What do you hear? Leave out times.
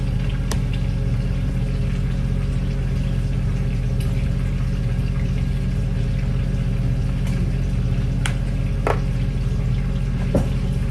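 Steady low hum.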